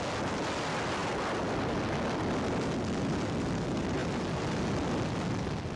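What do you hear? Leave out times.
Heavy wind rushing over the microphone in the open cockpit of a microlight aircraft in flight, burying the engine.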